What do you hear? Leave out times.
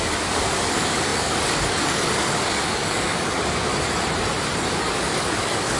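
Muddy floodwater rushing fast down a street in a steady, loud torrent.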